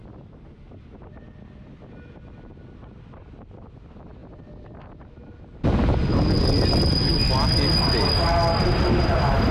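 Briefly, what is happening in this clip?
Steady running noise of a train heard through an open carriage window.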